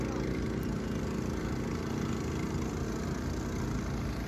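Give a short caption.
A small engine running at a steady idle, with voices in the background.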